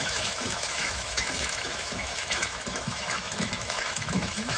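Eggs sizzling in a metal frying pan while a metal spoon stirs and scrapes them: a steady frying hiss with many small clicks and scrapes.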